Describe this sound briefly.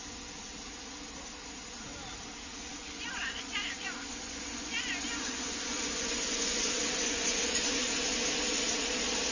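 5XZC-5DH grain cleaning machine running steadily: its motors hum while the vibrating screen deck shakes and green mung beans rattle out of the outlets into the collecting bins.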